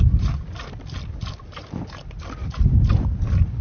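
Goats close to the microphone: a quick, even run of crisp clicks, about five or six a second, with low rumbling near the start and again about three seconds in.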